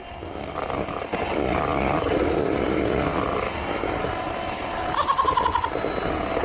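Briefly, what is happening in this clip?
Electric mixer running with its beaters churning through cake batter in a bowl.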